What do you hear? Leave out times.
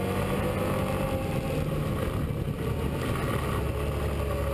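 ATV engine running under way.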